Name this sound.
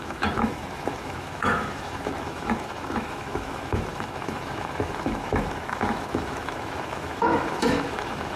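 ladle stirring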